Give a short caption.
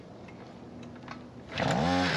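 Two-stroke engine of a chainsaw-driven brush cutter spinning its chain on a first test run.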